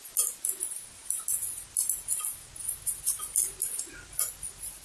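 Metal knitting needles clicking against each other as purl stitches are worked: faint, sharp clicks at irregular spacing, a few each second.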